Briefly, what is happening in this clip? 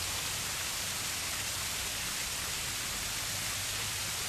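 Flowing river water making a steady, even rushing hiss.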